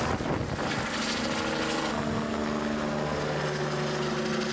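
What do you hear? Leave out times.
Helicopter lifting off and climbing away overhead.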